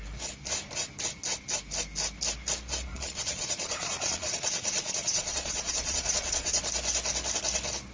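Small wire brush scrubbing carbonised, scorched residue off a power-supply circuit board in quick back-and-forth strokes, about four to five a second, running together into continuous scrubbing in the middle before separating again near the end.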